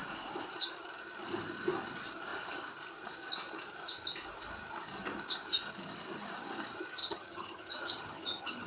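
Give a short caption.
Gouldian finches chirping in an aviary: many short, high calls scattered throughout over a faint steady hiss.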